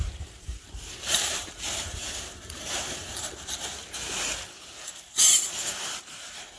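Rustling and crinkling of food packaging being handled: a string of short scratchy bursts, the loudest about five and a half seconds in.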